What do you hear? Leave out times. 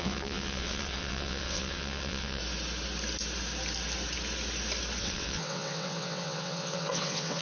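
Tap water running steadily into a stainless steel sink while raw shrimp are peeled under it, with small clicks of shells and handling.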